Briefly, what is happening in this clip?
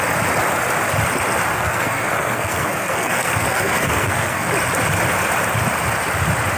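Small waves washing steadily onto the gravel shore of a large reservoir lake, with wind.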